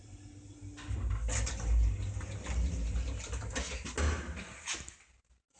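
Elevator stopping at a floor: a faint steady hum ends about half a second in, then the doors rattle open and a hinged landing door is pushed open by hand, with a sharp latch click about four seconds in.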